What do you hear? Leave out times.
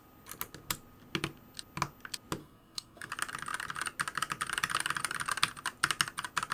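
Mechanical keyboard being typed on in fast runs of keystrokes.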